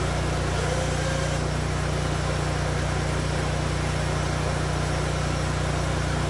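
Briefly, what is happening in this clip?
Hudson Oscar 336 bandsaw mill's engine running steadily as the saw head is pushed along a cherry log.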